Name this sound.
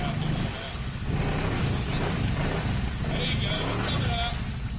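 ATV engine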